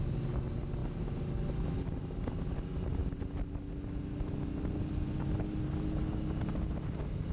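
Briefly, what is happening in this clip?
Triumph Bonneville T120's parallel-twin engine running steadily at road speed, with heavy wind noise buffeting the handlebar-mounted camera's microphone.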